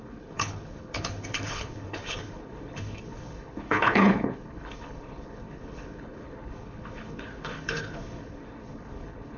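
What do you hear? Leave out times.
Scattered metallic clicks and clinks of tools and metal parts as the regulator manifold assembly is fastened back into an air compressor's steel frame.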